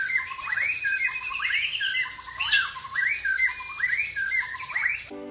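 Birds chirping in a quick string of short rising-and-falling calls, about three a second, over a steady high hiss; it all cuts off abruptly near the end.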